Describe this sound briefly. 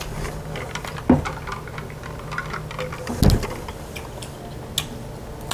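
Scattered sharp clicks and knocks of a drinking tumbler and fork being handled at a table.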